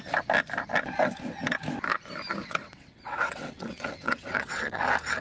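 A stone grinding muller rocked back and forth on a flat stone slab (shil-nora), grinding dried red chillies and cumin into a wet paste. It makes a rasping scrape in quick strokes, a few a second, with a short break about two and a half seconds in.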